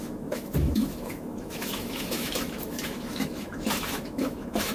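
Liquid sloshing in a handheld plastic drink bottle as it is tipped and turned, with a few short, irregular taps and rustles of the plastic.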